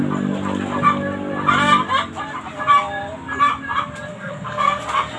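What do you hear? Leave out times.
Chickens in the coop clucking repeatedly, short calls one after another.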